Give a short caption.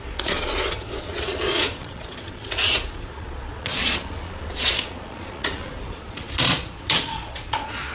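A utensil scraping chopped onion off a plastic cutting board into a steel cooking pot, in a series of about ten short, irregular scraping strokes.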